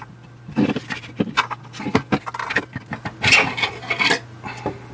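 Copper gyro case being worked off the gyro assembly and handled: irregular scraping and clinking of metal parts, with a louder clatter about three and a half seconds in.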